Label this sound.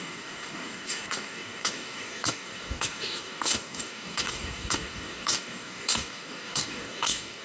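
knocking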